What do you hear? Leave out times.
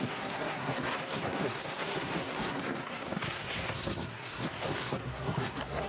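Dense, continuous crackling and rustling of recyclable packaging and paper being crumpled and worked by hand, growing busier and louder at times.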